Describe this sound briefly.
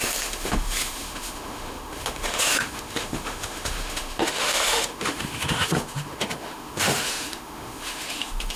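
Foil wrappers of Panini Donruss basketball card packs being torn open and crinkled by hand: a string of irregular crackling rips and rustles.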